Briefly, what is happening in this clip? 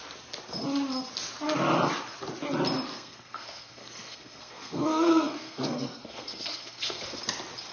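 Puppies play-growling while wrestling over a plush toy: a run of short growls.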